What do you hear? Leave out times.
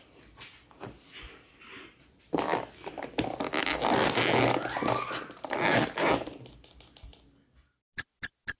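Fingers crumbling and scattering grated cheese over a plastic tub: dry, irregular rustling and crackling in two spells.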